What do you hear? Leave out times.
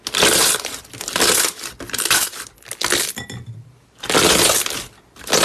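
Crunchy slime being pressed and squeezed by hand, crackling and popping with sharp clicks. It starts as scattered single clicks, thickens into dense crackling after a short pause.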